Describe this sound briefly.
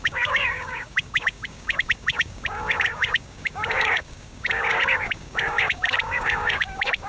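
Rain quail calling over and over in quick clusters of short, sharp notes with brief pauses between them. This is a recorded lure call, played to draw quail in for netting.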